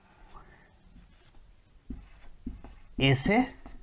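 Marker pen writing on a whiteboard in short, faint strokes.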